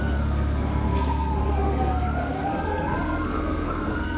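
Two emergency-vehicle sirens wailing, each sweeping slowly up and down in pitch, out of step with each other, over a low engine rumble that eases a little about halfway through.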